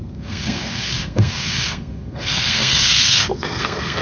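Audio-drama Foley of a stack of paper pages being rustled and slid: two long swishes, the second building up, with a light tap between them.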